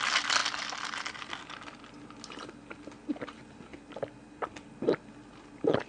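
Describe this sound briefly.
Plastic crinkling and ice clicking as a coffee pouch and a plastic cup of ice are handled.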